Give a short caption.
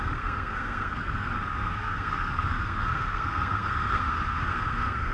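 Wind rushing over an action camera's microphone while snow kiting at speed, with skis hissing over hard wind-packed snow: a steady rushing noise with a low rumble underneath.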